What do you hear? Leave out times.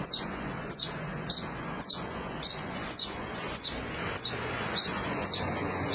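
A caged sogon songbird calling persistently, as the bird-keeping term gacor means.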